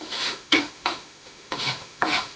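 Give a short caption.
Wooden spatula stirring cashew nuts frying in ghee in a nonstick pan.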